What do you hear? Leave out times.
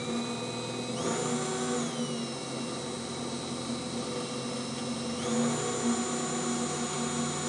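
Cordless drill running a twist bit into the steel wall of an offset smoker, boring a pilot hole.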